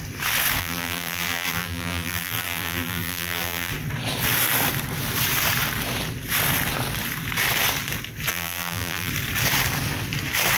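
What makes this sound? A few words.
footsteps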